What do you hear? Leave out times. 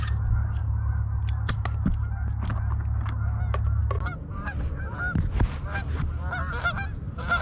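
Canada geese honking.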